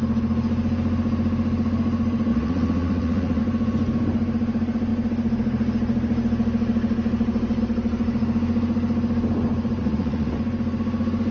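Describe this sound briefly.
MSRTC bus's diesel engine idling steadily, heard from the driver's cab while the bus stands still.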